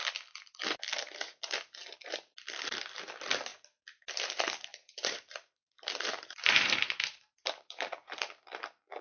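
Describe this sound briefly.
Close-up crinkling and crackling of plastic snack packets being handled and torn, in bursts with short pauses.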